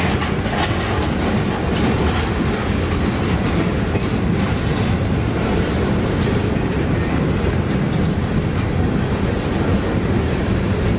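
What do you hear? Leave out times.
Freight cars of a passing manifest train (tank cars, covered hoppers and boxcars) rolling by close at hand: a steady rumble of steel wheels on rail, with repeated clacks as the wheels cross the rail joints.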